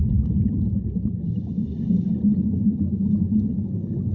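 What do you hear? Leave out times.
Muffled underwater sound heard through a camera housing on a scuba dive: a low rumble of water and divers' exhaled bubbles that swells and fades several times.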